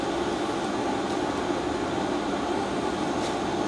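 Steady, even whirring hum of a fan-type machine running, unchanged throughout.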